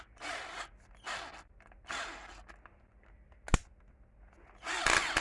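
Cordless drill-driver with its clutch set to 18, run in a few short whirring bursts. A single sharp click comes near the four-second mark, and a longer burst follows near the end.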